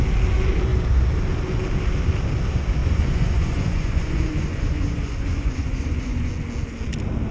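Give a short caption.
Wind rushing over the microphone of a handlebar-mounted camera on a fast downhill bicycle ride, with the tyres rolling on asphalt. A faint hum under the rush slowly dips and rises in pitch.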